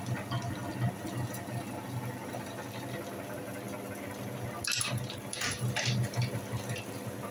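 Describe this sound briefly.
Metal meat grinder running with a steady hum as it grinds wax crayons.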